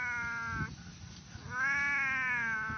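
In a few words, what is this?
cat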